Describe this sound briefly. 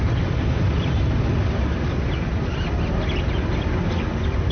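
Steady street traffic rumble from passing vehicles.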